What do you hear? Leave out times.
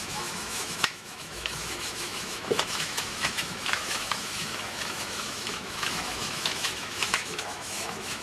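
Hands rubbing and smoothing paper flat against a notebook cover on a table.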